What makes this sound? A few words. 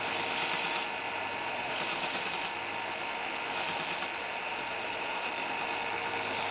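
belt grinder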